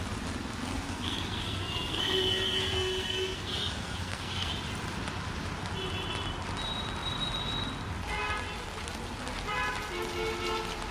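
Busy wet-street traffic with a steady rumble and tyre hiss, cut through by short vehicle horn toots again and again during the first two-thirds; voices are heard near the end.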